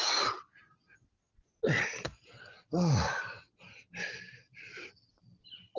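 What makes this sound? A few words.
breathing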